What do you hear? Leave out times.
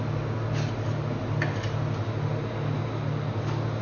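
Steady hum of a rolled-ice-cream cold plate's refrigeration unit. A few faint scrapes come from a metal spatula pushing along the frozen steel plate as it rolls up the ice cream sheet.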